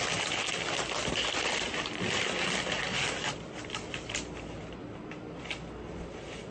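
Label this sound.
packaging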